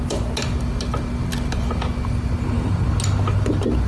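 Steel wrench clicking against a dirt bike's chain adjuster bolt as it is turned and repositioned a bit at a time: a few faint, scattered metal ticks.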